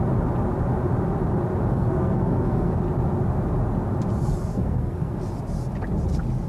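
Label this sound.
car road noise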